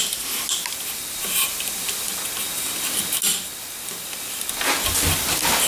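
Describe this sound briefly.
Small, irregular clicks and taps of rubber loom bands being handled and stretched onto the pegs of a plastic bracelet loom.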